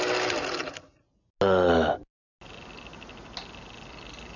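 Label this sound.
test tone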